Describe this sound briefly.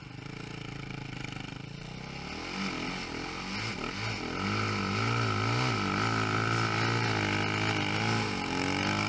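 2013 KTM 450 SX-F snow bike's single-cylinder four-stroke engine being ridden through powder. The revs rise and fall over and over with the throttle.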